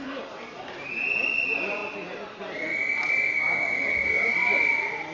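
A wrestling referee's whistle blown twice: a short blast about half a second in, then a long blast of nearly three seconds, slightly lower in pitch, over background voices.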